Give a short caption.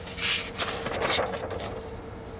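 Paper rustling and scuffing as a paperback repair manual is handled.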